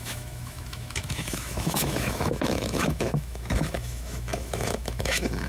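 Paper crinkling and rustling in irregular sharp crackles, starting about two seconds in: a folded album poster being handled and opened out.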